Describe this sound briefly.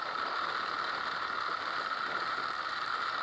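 Steady wind and vibration noise of a motorcycle ride, picked up by a bike-mounted Drift HD170 action camera: a dense rattling hiss with no clear engine note.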